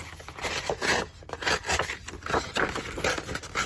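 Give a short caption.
Sheets of printed craft paper being handled and shuffled over a cutting mat: a series of short, irregular rustles and scrapes.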